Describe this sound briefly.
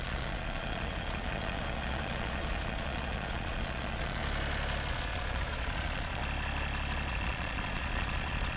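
Cummins ISX inline-six diesel engine of a semi truck idling steadily, running normally after a fuel filter replacement.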